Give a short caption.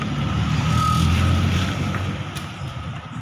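A motor vehicle passing close by.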